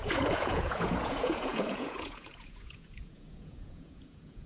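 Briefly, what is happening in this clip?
Double-bladed kayak paddle dipping and pulling through calm river water. Three louder splashing strokes stand out, with quieter water sounds between them.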